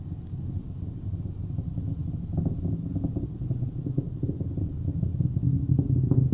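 Rocket launch rumble from a SpaceX Falcon 9 climbing away in the distance: a low, crackly rumble that slowly grows louder.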